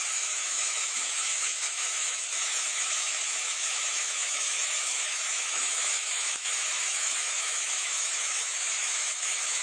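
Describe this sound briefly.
Vegetables frying in oil in an aluminium pressure cooker over a gas flame, giving a steady sizzling hiss.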